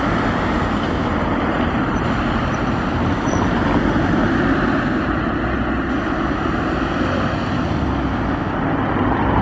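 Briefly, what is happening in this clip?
Alfa Localo city buses on Volvo B7RLE chassis driving past, their diesel engines running and pulling away.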